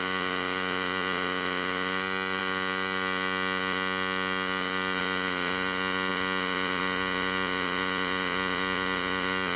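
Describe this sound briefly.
MIG welding arc from a DIY CNC welding machine, burning continuously as it lays a bead, heard as a steady buzzing hum.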